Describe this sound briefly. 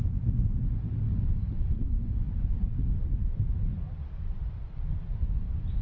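A few light clicks.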